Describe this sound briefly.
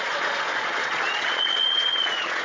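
Guests applauding loudly and cheering.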